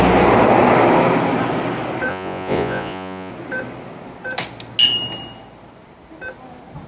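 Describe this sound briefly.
ATM keypad beeping: a string of short high beeps, one per key press.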